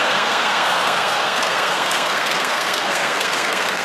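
Large theatre audience laughing and applauding, a steady mass of clapping and laughter that eases slightly near the end.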